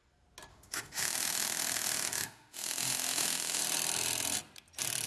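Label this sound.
impact driver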